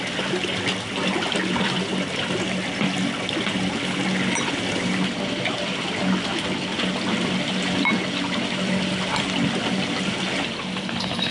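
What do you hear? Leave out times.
Steady running water, a continuous rushing hiss under a low steady hum.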